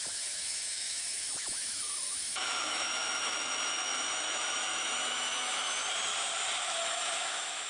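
Bandsaw cutting through a steel axe head: a steady mechanical whine with scraping of the blade in the metal. About two and a half seconds in the sound jumps to a louder, steadier run, and it fades out near the end.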